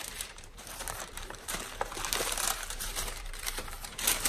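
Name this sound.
tissue paper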